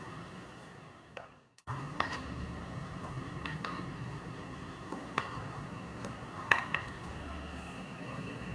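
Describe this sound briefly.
A knife knocking on a wooden cutting board and clinking against a stainless steel mixing bowl as fruit is cut and put into it: a handful of separate sharp knocks and clinks.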